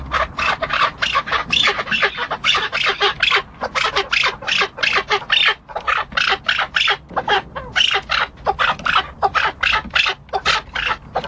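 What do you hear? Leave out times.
Chukar partridge calling.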